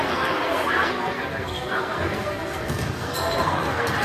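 Spectators and players talking in an echoing gymnasium between rallies, with a few low thuds of a volleyball bounced on the hardwood court.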